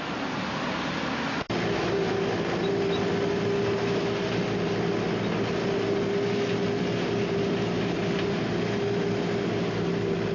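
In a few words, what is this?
skid steer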